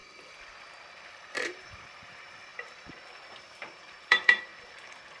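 A pot of mash (urad) dal simmering with a steady low bubbling hiss. About one and a half seconds in there is a knock as the glass lid comes off. Near the end a metal spoon stirs the dal and clinks sharply twice against the steel pot.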